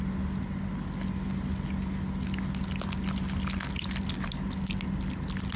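Silicone spatula stirring flour and liquid into a sticky batter in a plastic bowl: soft wet scraping with small clicking and squelching noises that come more often in the second half, over a steady low hum.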